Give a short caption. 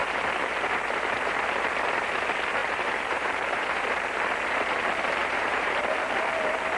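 Studio audience applauding steadily.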